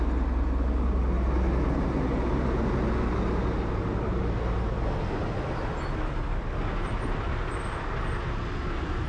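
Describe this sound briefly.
Street traffic.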